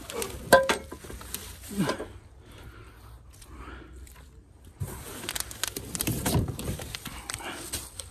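Steel sawmill parts being handled: a sharp metallic clank with a brief ring about half a second in, then rustling, scuffing and clicking as wrapped parts and packing are moved about.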